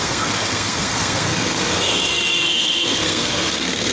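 Heavy rain hissing steadily on a street while an auto-rickshaw drives past on the wet road. About two seconds in, a high steady tone sounds for about a second and cuts off suddenly.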